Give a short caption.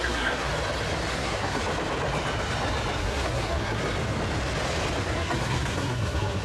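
Union Pacific double-stack container freight train rolling past: a steady rumble and clatter of steel wheels over the rail joints.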